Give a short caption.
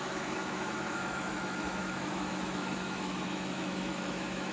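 Proscenic 820T robot vacuum cleaner running across a hard tile floor: a steady suction-fan hiss with a low, even hum.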